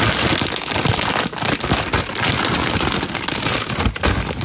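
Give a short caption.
Candy packaging crinkling and rustling in the hands.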